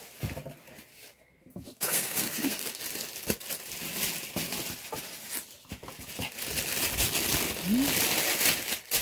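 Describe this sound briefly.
Tissue paper crinkling and rustling as a wrapped item is unwrapped by hand.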